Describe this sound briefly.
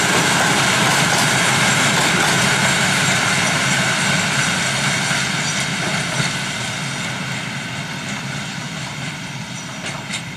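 Open freight wagons for bulk materials rolling past on rails, wheels rumbling with a few faint clicks.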